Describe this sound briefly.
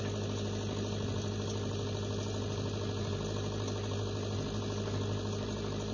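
Diesel engines of a tractor stuck in deep mud and a JCB backhoe loader running steadily.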